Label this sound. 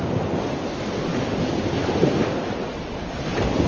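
wind noise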